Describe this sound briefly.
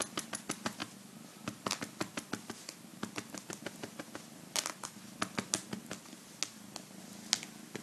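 Kitten purring faintly.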